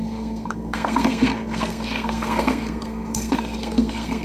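Thin stream of water pouring from a jug into a plastic basin of foamy detergent mixture, trickling faintly, with a few light clicks from a plastic spoon stirring. The water is being added slowly to thicken homemade liquid laundry soap.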